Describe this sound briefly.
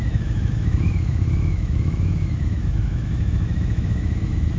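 Harley-Davidson touring motorcycle's V-twin engine running steadily while riding at low speed: a continuous deep rumble, with a faint wavering high whine above it.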